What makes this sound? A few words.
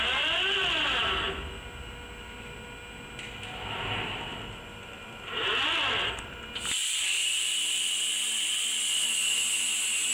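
plasma cutter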